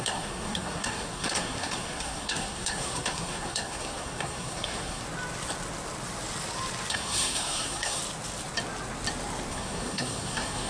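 Batter sizzling in a hot chrysanthemum-bread (gukhwappang) mold, with irregular sharp clicks of a metal pick tapping and scraping against the mold as the cakes are pried out and turned.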